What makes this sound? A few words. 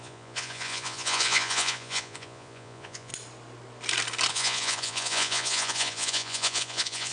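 plastic bag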